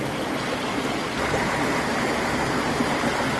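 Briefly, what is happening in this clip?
Shallow rocky creek running over stones.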